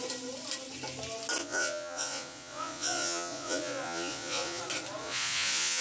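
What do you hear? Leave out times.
Metal spatula scraping and knocking against an iron karahi as food is stirred in hot oil.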